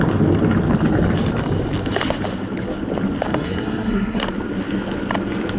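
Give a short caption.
Whirlpool bathtub running: a steady hum under the churn of bubbling, foaming water, with a few sharp clicks.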